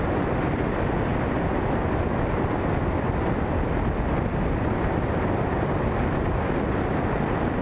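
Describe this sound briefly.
Steady, loud driving noise from a vehicle climbing a mountain road: engine, tyre and wind noise blended together.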